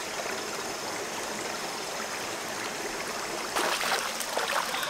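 Shallow rocky stream flowing steadily. About three-quarters of the way through, a louder burst of splashing as water is tipped from a hand-held bowl into the stream.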